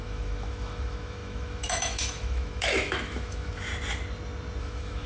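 A metal spoon clinking and scraping against a glass bowl a few times, starting about one and a half seconds in, as ground black pepper is tapped out over raw chicken pieces.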